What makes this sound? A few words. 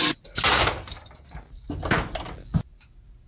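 kettle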